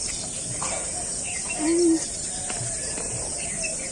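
Outdoor ambience of insects keeping up a steady high-pitched drone, with faint bird chirps. A brief low sound comes about one and a half seconds in.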